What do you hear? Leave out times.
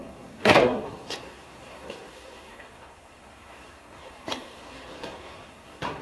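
Steel Model A door and its new reproduction skin being worked into the hinges and door opening by hand: a run of irregular sheet-metal clanks, knocks and scrapes.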